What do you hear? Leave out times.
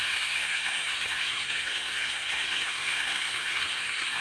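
Flour-coated chicken pieces deep-frying in hot oil in a stainless steel pot: a loud, steady, dense crackling sizzle.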